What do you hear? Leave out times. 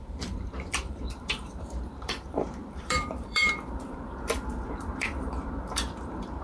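Metal spoon and chopsticks clinking and scraping against ceramic bowls.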